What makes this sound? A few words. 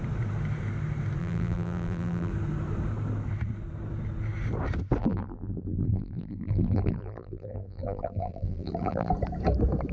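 water splashing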